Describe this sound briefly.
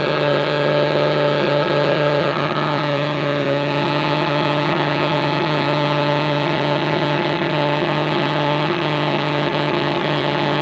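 Yamaha 40 hp outboard motor running at high revs, pushing a speedboat at speed, with water rushing past the hull.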